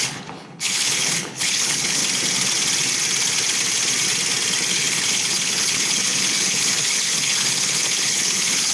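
Small double-acting single-piston steam engine running on compressed air: a loud, steady hiss of air rushing through it as the flywheel spins. The air comes on abruptly, cuts out twice in the first second and a half or so, then holds steady.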